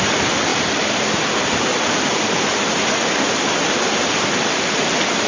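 Waterfall: water rushing steadily down rock cascades, an even hiss that does not change.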